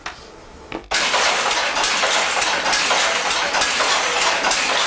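Tweed-weaving loom running: a loud, dense, fast clatter that starts suddenly about a second in, after a few faint clicks.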